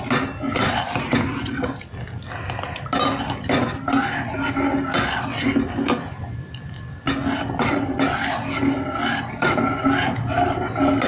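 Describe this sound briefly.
Long steel ladle stirring thick, reduced milk in a steel pot, clinking and scraping against the pot's sides and bottom in quick, irregular strokes.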